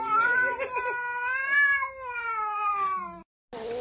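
White long-haired cat giving a long, drawn-out meow that wavers up and down in pitch, in two or three stretches, cut off abruptly about three and a half seconds in. After a brief gap, a second cat's call begins near the end.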